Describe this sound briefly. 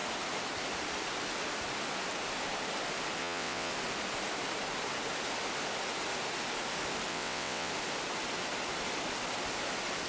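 Fast-flowing stream rushing over rocks: a steady, loud rush of whitewater.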